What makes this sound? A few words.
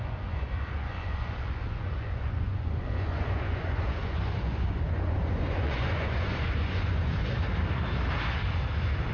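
jet engine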